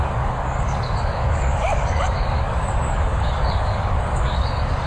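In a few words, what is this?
dog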